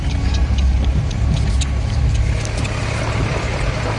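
A Mahindra Bolero driving slowly over a rough gravel and rock track, heard from inside the cab. A steady low engine drone runs under scattered sharp clicks and rattles as the tyres roll over stones. A rougher crunching noise swells in about two and a half seconds in.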